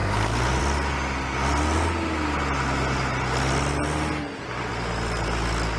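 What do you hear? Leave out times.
Case IH 1455 XL tractor's six-cylinder diesel engine running steadily under load while ploughing.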